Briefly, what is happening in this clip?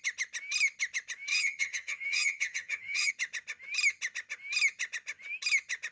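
Grey francolin (teetar) calling.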